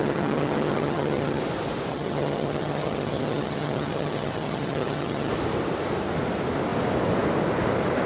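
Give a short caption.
Ocean surf washing against rocks in a steady hiss that swells and eases slowly, with some wind on the microphone.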